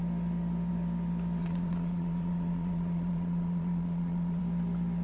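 A steady low hum with a fainter high tone above it, unchanging throughout.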